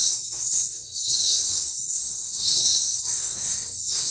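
A chorus of insects in the trees: a loud, high-pitched hiss that swells and fades every second or so.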